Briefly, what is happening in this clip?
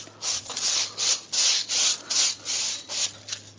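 Hand brush scrubbing fresh mortar joints on a brick wall to roughen their surface.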